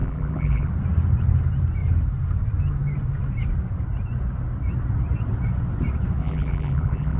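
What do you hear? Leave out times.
Young Silkie chickens peeping.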